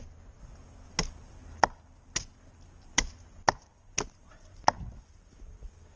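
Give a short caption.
Hand axe chopping into the base of a tree trunk.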